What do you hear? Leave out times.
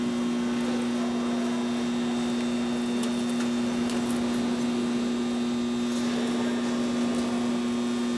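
Steady electrical mains hum, a constant low drone, over faint indistinct background noise.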